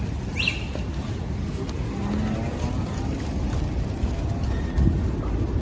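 Wind and road rumble on the microphone of a moving electric scooter, a steady low noise without engine sound. A short high chirp about half a second in.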